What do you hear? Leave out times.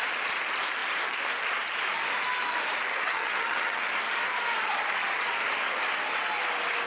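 Audience applauding steadily and loudly, with a few faint voices calling out over the clapping.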